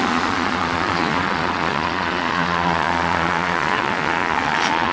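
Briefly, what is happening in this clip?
Road traffic on a city street: cars and a van driving past, with tyre noise swelling and fading as each passes and engine hum rising and falling underneath.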